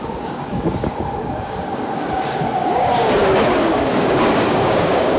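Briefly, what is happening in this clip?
London Underground tube train arriving at a station platform out of the tunnel.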